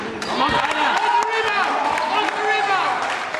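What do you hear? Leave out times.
A basketball bouncing on the court during play, amid voices of players and spectators, echoing in a large sports hall.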